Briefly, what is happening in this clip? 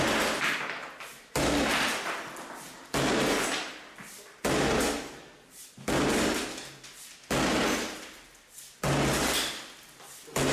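Sledgehammer striking the top of a small metal wall safe over and over.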